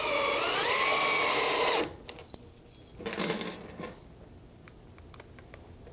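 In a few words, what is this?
cordless drill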